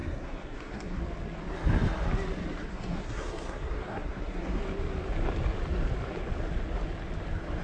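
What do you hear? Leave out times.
Wind buffeting the microphone over the rumble of a mountain bike's tyres on a dirt trail.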